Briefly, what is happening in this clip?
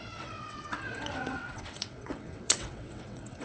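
Close-up mouth sounds of someone eating a soft paste off a spoon.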